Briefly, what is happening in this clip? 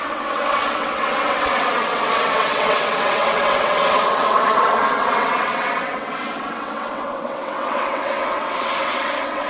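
Turbine engine and rotors of a radio-controlled Bell 429 scale helicopter, running steadily in flight. The whine's pitch sweeps down and back up several times as the model flies past.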